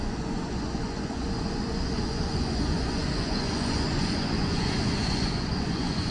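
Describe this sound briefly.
Train on the Brenner line approaching: steady running noise that slowly grows louder.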